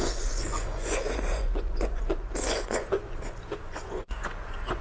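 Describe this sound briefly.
Close-miked eating: crunchy bites into a deep-fried breaded skewer and chewing, with many short crackly crunches and mouth clicks over a low steady hum.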